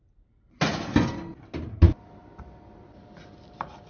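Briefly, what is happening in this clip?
Sharp knocks and clatter of kitchen work: a knife cutting pickled lemon on a wooden cutting board and metal tongs against a steel frying pan.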